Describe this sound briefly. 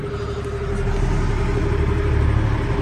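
Patton U2-1487 high-velocity fan running, a steady whoosh of air with a faint motor hum.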